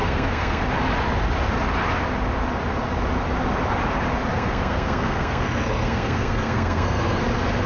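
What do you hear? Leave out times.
Urban road traffic.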